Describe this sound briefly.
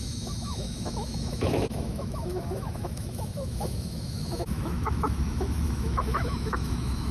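Backyard hens clucking in short, scattered calls while they feed.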